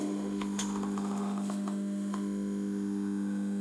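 A quiet steady hum of several tones that holds level throughout, with a couple of faint light clicks about a second and two seconds in.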